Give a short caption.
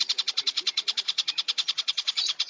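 Recorded call of a tengkek buto (Javan kingfisher).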